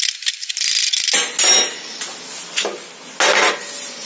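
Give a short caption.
Angle grinder working on the steel tube of a car shock absorber: a steady hiss with a high whine that wavers as the disc bears on the metal.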